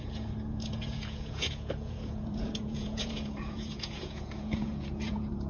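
Scattered light clicks and knocks of hands and tools handling a plastic storage box, over a steady low hum.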